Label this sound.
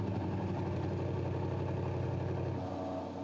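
car engine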